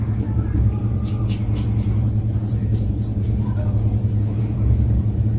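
A few short scrapes of a Karve stainless steel safety razor cutting stubble, grouped about half a second in and fainter after, over a steady low hum.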